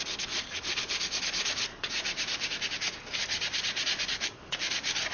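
Sandpaper rubbed by hand over a doll head coated in filler, in quick back-and-forth rasping strokes about eight a second with a few brief pauses. The built-up filler layer is being sanded smooth before painting.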